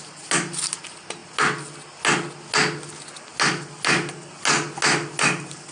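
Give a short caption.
Curved sickle-like knife chopping into whole palmyra palm fruits (nungu) on a wooden block.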